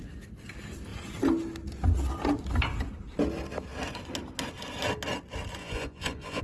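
Scattered metal clicks, scrapes and a few sharper knocks, some with a short ring, as an Allen wrench works the bolts on a SteelMax dry-cut chop saw and the saw is swung on its base to a new miter angle.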